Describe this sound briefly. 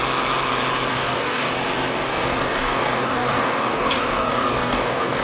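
Mortar plaster spray machine running steadily: a constant mechanical hum under the continuous hiss of compressed air blowing cement plaster out of the spray gun onto a wall.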